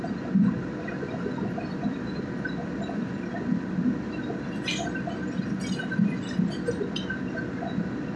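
Spicy snail sauce bubbling and simmering in a wok, a steady patter of small pops. A few sharp metal clinks come about five, six and seven seconds in.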